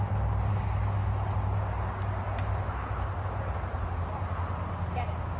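Steady low rumble with an even hiss over it, outdoor background noise.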